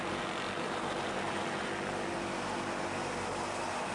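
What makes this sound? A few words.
bus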